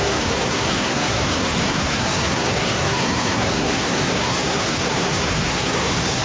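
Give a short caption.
Tiered waterfall in heavy flow, with white-water rapids below it: a loud, unbroken rush of falling and churning water that stays even throughout.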